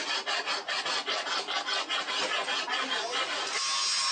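Hand file rasping along the edge of a steel machete blade in quick, even back-and-forth strokes. Near the end the filing gives way to the steady sound of an angle grinder on the steel.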